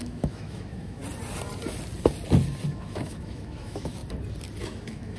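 A few light knocks and clatters over a faint low background, the two loudest close together about two seconds in.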